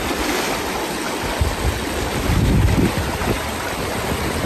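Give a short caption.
River water rushing steadily in a stream.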